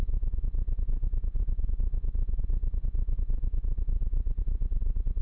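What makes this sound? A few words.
microphone noise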